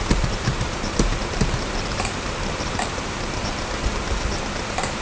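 Scattered, irregular clicks of a computer mouse and keyboard over a steady hiss, with a few dull low thumps in the first two seconds.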